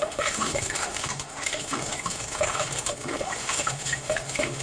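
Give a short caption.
A wet mixture being stirred or beaten by hand in a bowl: a quick, irregular run of clicks and sloshing.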